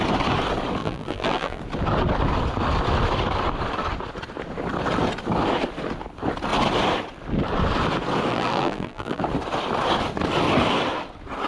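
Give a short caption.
Skis scraping and carving through firm, uneven spring snow, turn after turn, with wind rushing over the microphone.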